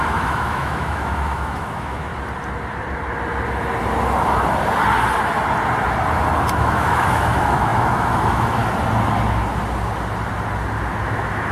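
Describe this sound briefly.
Twin jet engines of an Airbus A320-200 airliner on final approach: a steady rumble and roar that swells and fades slowly.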